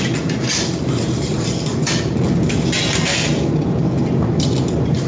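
Pair of steel butterfly knives clinking against each other in irregular sharp metallic clicks as the blades are handled and crossed, loudest a little past the middle, over a steady low hum.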